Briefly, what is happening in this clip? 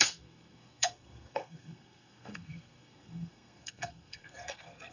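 Scattered small clicks and taps of plastic Plarail toy-train parts being handled on a table, in near silence.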